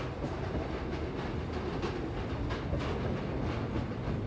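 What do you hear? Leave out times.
Container wagons of a freight train rolling past on a curve: a steady low rumble with wheels clattering over the rail joints in a rapid clickety-clack.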